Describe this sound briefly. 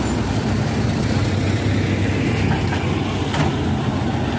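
Heavy trucks driving past close by, their engines running in a steady low drone with road noise.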